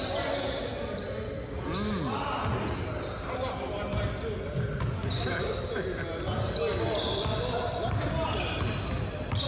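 Basketball bouncing on a hardwood gym floor during a pickup game, with sharp knocks of the ball and footwork amid players' voices, echoing in a large hall.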